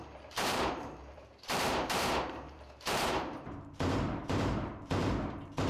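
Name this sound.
machine gun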